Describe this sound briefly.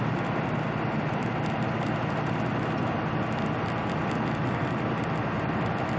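Peterbilt semi truck cruising at highway speed, heard from inside the cab: a steady diesel engine drone under even road and tyre noise.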